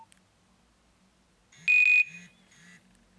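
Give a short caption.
Nokia 2330 Classic keypad tones.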